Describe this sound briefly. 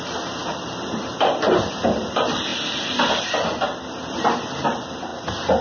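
Tool holder being taken out of and fitted back into the HSK-A63 spindle of a Mitsubishi DM-1600 vertical machining center by hand.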